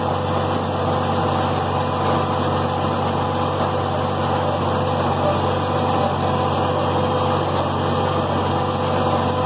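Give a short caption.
John Deere 4020 tractor's six-cylinder engine running steadily under load, pulling a John Deere 337 small square baler that is picking up and baling hay.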